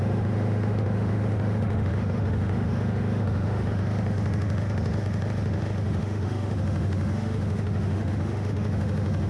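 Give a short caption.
Single-cylinder motorcycle engine with a racing carburettor running steadily at a fast idle through a loud aftermarket exhaust, giving a rapid, even, choppy exhaust beat. Revs stay about level throughout, without clear throttle blips.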